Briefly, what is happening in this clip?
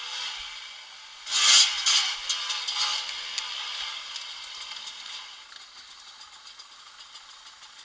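Trail motorcycle riding over a rough, wet, stony track: running engine with steady rattling and clatter from the bike.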